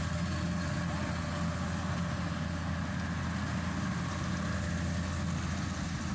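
Kubota DC-93 combine harvester's diesel engine running under load at a steady pitch as the machine cuts and threshes rice, a constant low drone with the clatter of the threshing gear above it.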